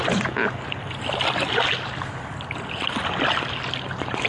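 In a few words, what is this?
kayak paddle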